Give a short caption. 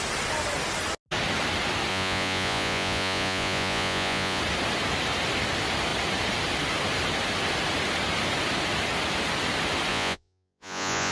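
Steady rushing of a muddy flash-flood torrent pouring through a street and channel.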